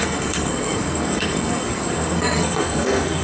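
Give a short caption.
Plastic measuring spoon tapping and scraping against a small glass bowl and a steel pot as cornflour is scooped and added: scattered light clicks in small clusters.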